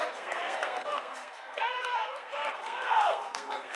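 Footballers shouting and calling to each other on the pitch, with one loud drawn-out shout about three seconds in and a few sharp knocks.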